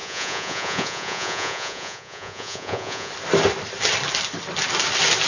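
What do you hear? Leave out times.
Clear plastic wrapping crinkling and heavy PVC boat fabric rustling and scraping as a rolled inflatable boat is handled, pulled from its bag and laid down, with irregular crackles and a few soft knocks throughout.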